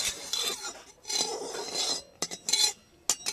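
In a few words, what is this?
spatula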